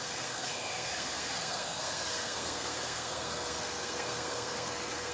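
Gas burner flame of a neon glass-bending bench hissing steadily while glass tubing is heated for bending, with a faint steady tone underneath.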